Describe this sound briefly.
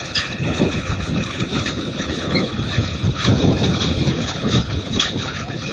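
Fendt 615 LSA tractor's turbo diesel engine running under load as it pulls a seedbed harrow through ploughed soil, with the harrow's metal frame and rollers rattling. The noise swells and eases unevenly, with scattered sharp clicks.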